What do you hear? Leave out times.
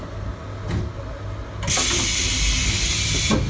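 A JR Hokkaido 721 series electric train running, its low running tone fading out as it slows.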